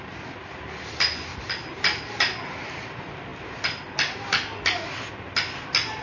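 Quick swishing strokes of a hand sweeping grit and dust across a stone floor slab. There are two runs of about three strokes a second, the first starting about a second in.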